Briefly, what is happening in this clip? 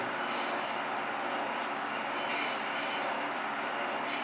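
16mm film projector running with a steady mechanical whir and faint clatter.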